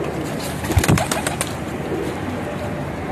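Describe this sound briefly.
Domestic pigeons cooing softly in a loft.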